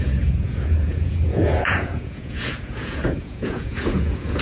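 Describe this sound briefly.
Pool balls rolling across the table cloth after a shot.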